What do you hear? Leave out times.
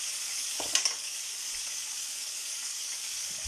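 Pork pieces deep-frying in hot oil in a pot with a wire basket: a steady sizzling hiss.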